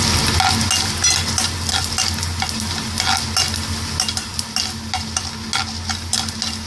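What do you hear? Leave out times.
Steel ladle stirring and scraping grains of dal frying in oil in a nonstick kadai, with repeated clicks of the ladle against the pan over a faint sizzle. A steady low hum runs underneath.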